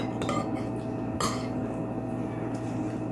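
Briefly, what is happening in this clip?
Metal spoon clinking and scraping against a plate of shrimp and rice, a few sharp clinks.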